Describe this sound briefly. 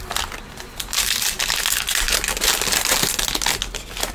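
Foil trading-card packs from a box of 2018 Elite Draft Picks football cards being torn open and crinkled by hand, in several spells of crinkling.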